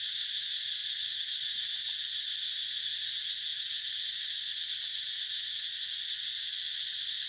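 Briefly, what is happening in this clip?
Insect chorus: a loud, steady, high-pitched buzzing drone that does not change.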